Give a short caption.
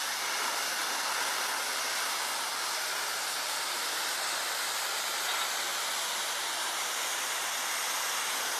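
Pressure washer engine running steadily under the hiss of a high-pressure wand spraying concrete edges.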